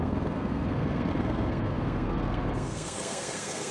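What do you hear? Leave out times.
V-22 Osprey tiltrotor aircraft noise: a low, rapidly pulsing rumble.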